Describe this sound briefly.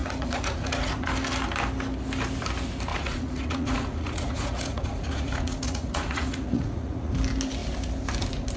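Small scissors snipping through pattern paper, with the paper rustling and crinkling as it is handled, in a scattered run of short sharp snips and crackles.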